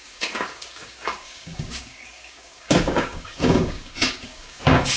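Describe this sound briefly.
Kitchen handling noises: an irregular string of knocks and clunks as things are moved and set down.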